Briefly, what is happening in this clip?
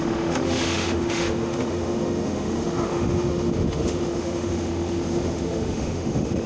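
Outboard motor of a small fishing boat running steadily, a low even hum.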